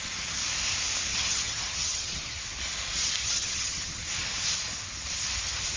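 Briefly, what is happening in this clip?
Burger patties sizzling steadily on a hot metal griddle hung over a wood fire, with a few sharp clicks.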